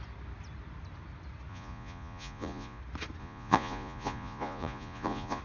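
Tennis rally on a clay court: sharp pops of racket strikes and ball bounces, the loudest a close forehand hit about three and a half seconds in, with fainter hits from across the court and feet scuffing on the clay. A steady low rumble lies under it.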